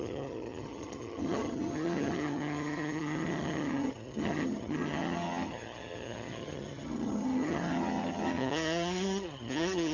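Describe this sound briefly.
Dirt bike engine being ridden hard, its revs climbing and dropping over and over as the throttle is opened and rolled off, with a few brief dips where the throttle closes.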